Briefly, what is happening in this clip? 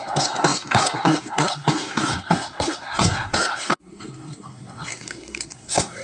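Chickens clucking in quick repeated calls. After a sudden cut, quieter rustling of cloth and dry palm fronds as rags are dropped onto a heap, with a faint steady high tone behind it.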